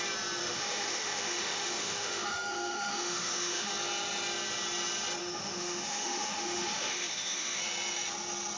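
CNC router spindle running with an end mill cutting a profile through a wooden board: a steady whine over the noise of the cut, dipping briefly near the end.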